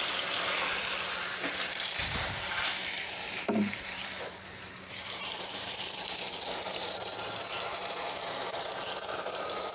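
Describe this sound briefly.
Water running and splashing.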